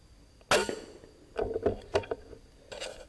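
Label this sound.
air rifle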